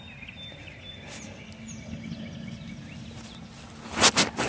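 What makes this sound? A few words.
soil handling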